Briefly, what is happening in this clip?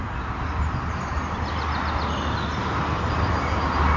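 Open-air ambience: a steady hiss.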